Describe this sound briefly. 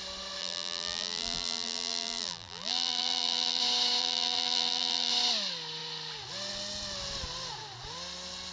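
Two quadcopter motors driving propellers on a homemade RC airboat: a loud, high-pitched electric whine that rises and falls in pitch as the throttle changes and holds steady for long stretches at speed.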